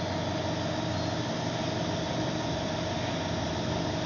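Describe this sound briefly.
Steady hum of running equipment.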